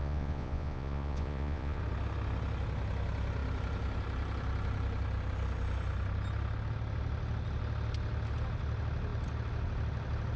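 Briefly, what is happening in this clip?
1970 Ford 3000's 2.9-litre three-cylinder diesel engine running steadily, with a deep, even engine note throughout.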